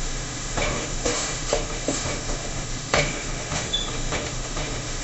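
Beef strips frying with a faint sizzle in a heavy metal pot while a wooden spoon stirs them, giving a run of knocks and scrapes against the pot. The loudest knock comes about three seconds in.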